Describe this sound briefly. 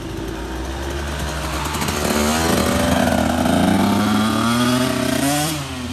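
Small youth dirt bike engines revving up and easing off as the bikes ride past on the trail, the pitch rising and falling over and over.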